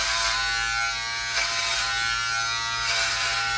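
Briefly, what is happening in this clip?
Electric hair clippers running with a steady buzz while cutting hair short.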